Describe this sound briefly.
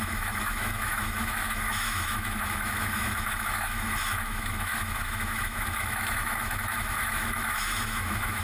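Subaru WRX STI's turbocharged flat-four engine running steadily under way, with tyre and wind noise, picked up by a camera mounted on the outside of the car.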